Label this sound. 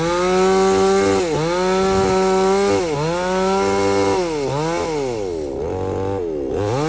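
engine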